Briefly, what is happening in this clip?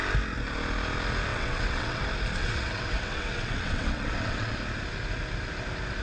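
Trail motorcycle engine running under way, with wind rushing over a helmet-mounted camera; the engine's pitch rises and falls gently with the throttle.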